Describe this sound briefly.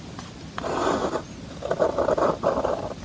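Felt-tip marker drawing on paper: faint scratching of the nib in about eight short strokes, with pauses between them.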